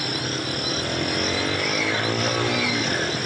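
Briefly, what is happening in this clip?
Steady outdoor background din.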